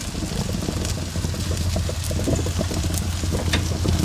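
Chicken pieces sizzling on the grate of a Weber Spirit gas grill, with scattered small crackles over a steady low hum, while the burner knobs are turned off.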